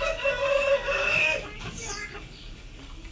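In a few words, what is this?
rooster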